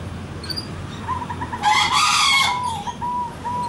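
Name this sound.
bird wings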